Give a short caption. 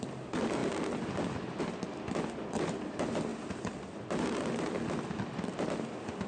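Aerial fireworks going off in a continuous barrage: rapid, overlapping bangs of shells bursting, one after another with no pause.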